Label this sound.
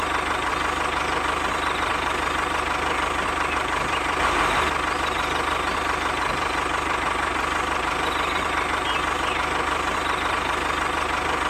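toy tractor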